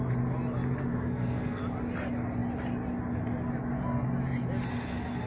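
A steady engine drone holding one pitch, with people talking in the background.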